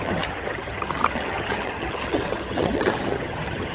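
Loud, steady rush of wind and sea surf on a small camera's microphone, with a few sharp clicks in the first second or so.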